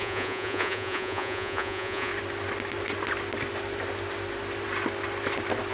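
Kittens' claws ticking and scratching on the cardboard floor of a box: scattered soft taps, with a quick run of about five sharp clicks a little over two and a half seconds in, over a faint steady hum.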